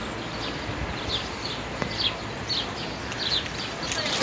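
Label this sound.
bird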